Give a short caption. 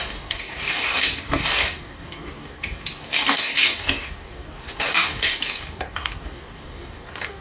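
Metal roller chain being handled and fed around a dirt bike's front sprocket.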